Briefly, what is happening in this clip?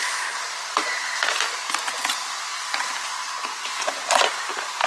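Plastic lunch box being opened and handled: an irregular string of sharp clicks and knocks as the lid's latch buttons are pressed, the lid lifted off and the plastic containers set down.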